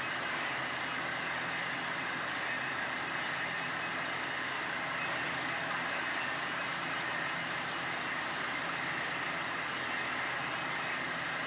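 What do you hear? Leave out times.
Truck-mounted borewell drilling rig running steadily while drilling: a continuous engine drone under a steady hiss of air and water blasting out of the bore around the drill pipe.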